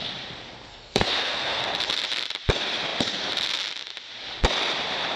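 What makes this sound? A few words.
firework cake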